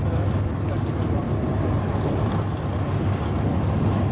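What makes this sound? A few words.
race car engine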